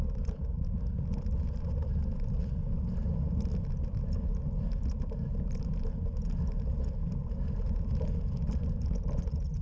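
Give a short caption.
Cyclocross bike ridden over rough off-road ground: a steady, loud low rumble of wind and tyre vibration on the microphone, with light rattling clicks scattered through it.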